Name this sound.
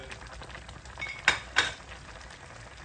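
ladle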